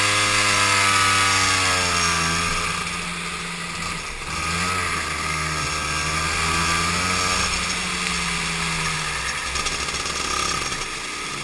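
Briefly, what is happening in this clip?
Go-kart engine heard from on board.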